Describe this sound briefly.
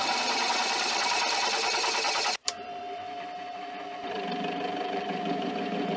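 Drill press running and drilling into a mini lathe's green tailstock casting: a steady motor hum with the cutting sound of the bit.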